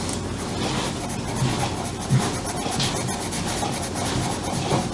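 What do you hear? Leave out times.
A colored pencil shading over marker-coloured colouring-book paper: faint, steady scratching of many small back-and-forth strokes.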